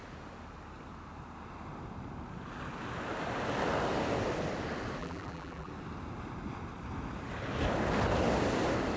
Amble, Morpeth, UK - Falling tide ... Amble ...
Falling tide ... Amble ... lavalier mics on T bar fastened to mini tripod ... bird calls from passing black-headed gulls ...